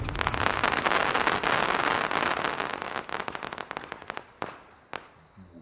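Crackling stars of a Sony Fireworks Golden Chip sky shot after the shell's burst: a dense crackle of many quick pops for about four seconds, thinning out and fading, then three last single pops.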